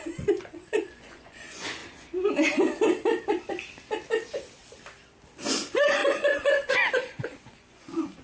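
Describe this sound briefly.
A Walker hound grumbling and groaning in protest as he is shoved along a wooden floor, mixed with several bursts of a person's laughter.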